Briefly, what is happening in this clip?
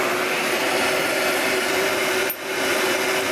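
Electric hot air gun running steadily, a fan whir over rushing air, heating the inner race of a new annular bearing so that it expands enough to drop onto the shaft.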